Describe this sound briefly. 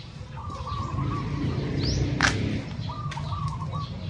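A rooster crowing several times, over repeated short chirps of small birds and a low steady rumble.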